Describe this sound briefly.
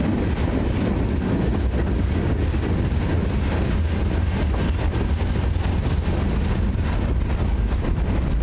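Freight cars (tank cars, covered hoppers and boxcars) of a long mixed freight train rolling past. A steady rumble and clatter of steel wheels on rail, with clickety-clack over the rail joints.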